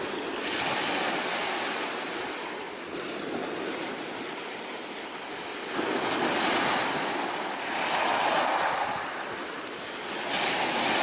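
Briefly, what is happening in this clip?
Small waves breaking and washing up a pebble beach.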